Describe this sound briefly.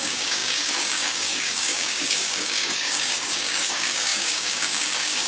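Waterfall: a steady, unbroken rush of falling water, mostly a bright hiss with little deep rumble.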